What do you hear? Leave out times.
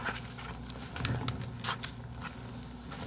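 Light handling noises at a table: a few small scattered clicks and taps.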